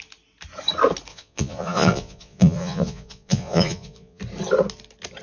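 Rubber brayer rolled back and forth over paper glued onto a journal page, pressing it flat, in rhythmic strokes about once a second.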